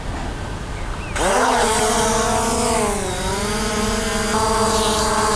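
F11S 4K Pro quadcopter drone's motors spinning up about a second in as it takes off, then a steady whine of the propellers as it climbs and hovers, the pitch dipping briefly in the middle.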